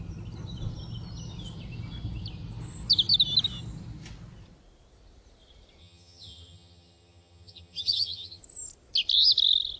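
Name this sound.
bird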